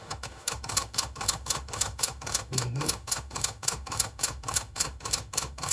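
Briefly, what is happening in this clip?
Commodore 1526 (MPS-802) eight-pin dot-matrix printer printing a GEOS graphics page.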